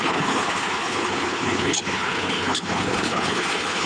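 Caterpillar 320C hydraulic excavator's diesel engine running steadily, with two sharp clicks about two and three seconds in.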